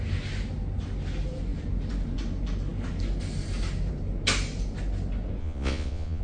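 Footsteps and knocks on wooden stairs and flooring over a steady low hum, with one sharp knock about halfway through and another near the end.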